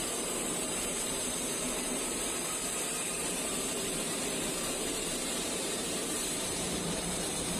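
Electric power tool working the jade stone, running steadily with a high-pitched whine.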